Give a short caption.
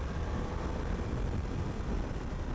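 Ducati Monster's twin-cylinder engine running at a steady cruise on the road, mixed with a dense, even rush of wind noise.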